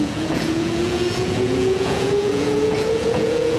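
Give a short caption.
Electric commuter train pulling away from a station and accelerating: its motor whine climbs steadily in pitch.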